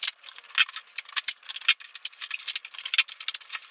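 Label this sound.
tape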